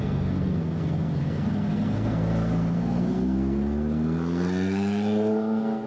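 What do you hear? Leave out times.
Sports car engines accelerating past.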